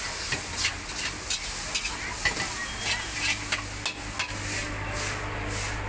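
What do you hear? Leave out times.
Egg noodles stir-frying in a wok over a gas flame: a steady sizzle.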